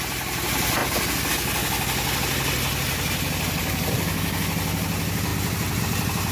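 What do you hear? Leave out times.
Homemade bandsaw sawmill running steadily on its engine.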